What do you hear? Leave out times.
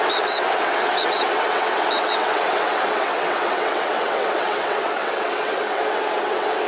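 Steady noise of a large stadium crowd.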